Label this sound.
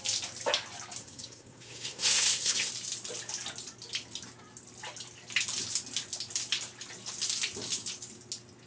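pouring water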